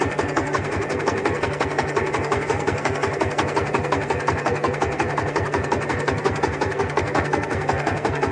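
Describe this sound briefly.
Small boat engine running steadily at low revs, with a fast, even pulsing beat.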